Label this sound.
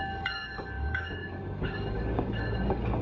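train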